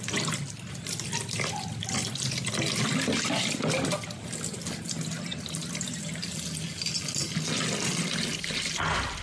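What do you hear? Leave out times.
Water splashing and running in a plastic basin as a fish is rinsed and rubbed clean by hand, with louder splashes now and then.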